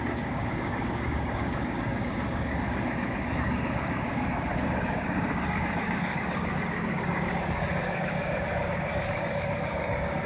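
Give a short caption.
Semi-truck diesel engine idling with a steady low pulsing rumble.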